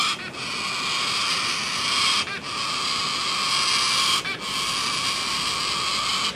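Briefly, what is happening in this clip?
Sulphur-crested cockatoos screeching: long, harsh, raspy screeches one after another.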